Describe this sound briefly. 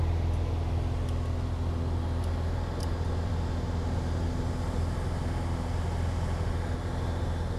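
Piper PA-28-151 Warrior's four-cylinder Lycoming engine and two-blade propeller droning steadily in cruise, heard from inside the cabin as a deep, even hum.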